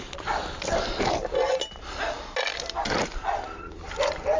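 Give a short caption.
A metal bowl scooping a wet mash of dog food from a plastic tub and clinking against metal and ceramic feed bowls as the food is portioned out, several sharp clinks and knocks. Dogs vocalise now and then in the background.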